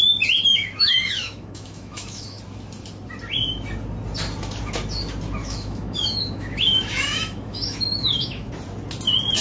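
Oriental magpie-robin singing: a dense run of sliding whistled notes for about two seconds, then shorter whistled phrases and sharp clicks scattered through the rest, over a faint steady low hum.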